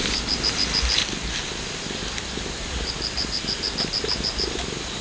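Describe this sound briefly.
Calico cat purring, a steady low rumble.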